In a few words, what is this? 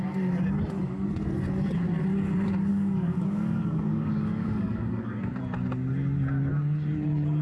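race car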